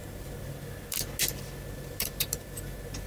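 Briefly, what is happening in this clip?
Small laser-cut plywood model parts clicking and tapping as they are handled: pressed out of their board and set down on a cutting mat.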